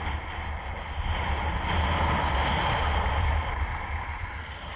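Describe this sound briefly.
Wind rushing over the camera microphone and skis hissing and scraping over firm groomed snow during a downhill run.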